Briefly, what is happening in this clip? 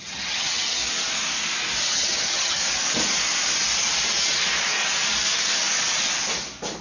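Aerosol can of expanding foam hissing as a bead is laid through its straw onto the foam.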